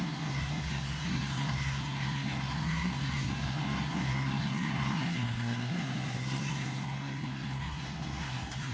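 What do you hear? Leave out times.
Kubota L4508 tractor's diesel engine running steadily while pulling a tillage implement through the soil.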